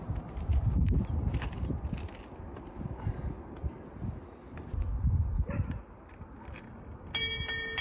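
Footsteps and a few dull thumps, then near the end a wall-mounted brass door bell rung by hand, ringing out with a clear pitched tone.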